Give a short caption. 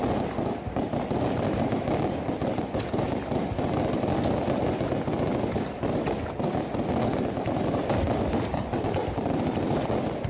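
Aerial firework shells launching and bursting in rapid, continuous succession: a dense, unbroken barrage of bangs and crackle with no pause between reports.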